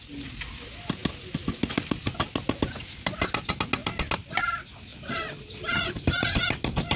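A quick run of light metallic taps, about four or five a second, as a small hammer taps a bent steel rod into a slot in a piece of wood. In the second half, several pitched animal calls sound in the background between further taps.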